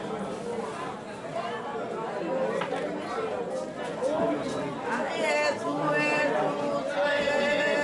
Last night of the funeral ritual celebrated in San Basilio de Palenque.
Zoom H2n inner microphones
XY mode, head's level